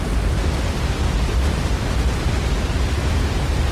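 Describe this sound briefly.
A waterfall pouring down with a steady, even rush of water.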